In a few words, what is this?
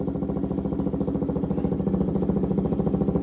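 motorcycle exhaust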